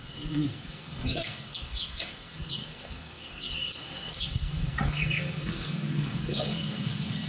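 Small birds chirping in short, repeated high calls. A low steady hum comes in about halfway through.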